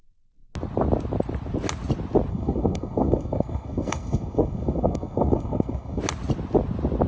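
Golf club striking the ball three times, about two seconds apart, each a sharp crack, over wind buffeting the microphone. The wind noise starts abruptly about half a second in and cuts off just before the end.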